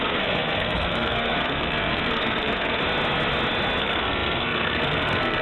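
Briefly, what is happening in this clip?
JJRC H8 quadcopter's small electric motors and propellers whirring steadily, heard loud and close from the drone's own onboard camera, with a whine that wavers slightly in pitch as the throttle changes.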